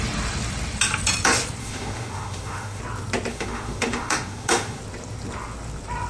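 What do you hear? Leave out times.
A metal ladle stirring a wok of saucy stir-fried chicken and vegetables.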